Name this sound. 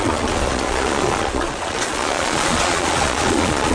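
sea surge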